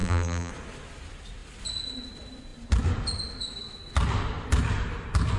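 A basketball bounced on a hardwood gym floor, each bounce a sharp thud ringing in the large hall. There are five bounces: two spaced apart, then a quick even run of three about half a second apart near the end. Two brief high-pitched squeaks come in between.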